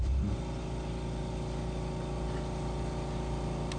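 The backing track's last low note stops about half a second in, leaving a steady electrical hum with a buzzing edge, then a single sharp click near the end.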